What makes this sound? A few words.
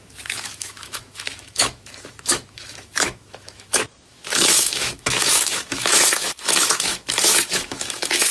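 slime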